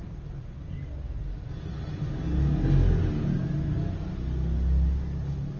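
A low rumble that swells about one and a half seconds in and eases off shortly before the end, over a faint steady high whine.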